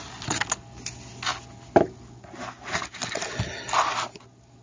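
Handling noise from a Glock 30 pistol being worked out of a leather holster and set down on a wooden table: a series of short scrapes, rubs and knocks, the sharpest knock about two seconds in.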